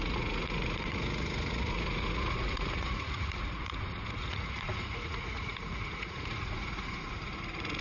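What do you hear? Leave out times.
Go-kart engine heard onboard, its pitch rising several times as it accelerates out of corners, over a steady hiss of wind and wet-track spray. Scattered sharp clicks and ticks sound throughout.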